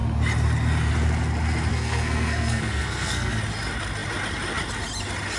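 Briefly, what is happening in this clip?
Axial Capra RC rock crawler's Hobbywing Fusion 1800kv brushless motor and geared drivetrain whirring as it creeps over rocks.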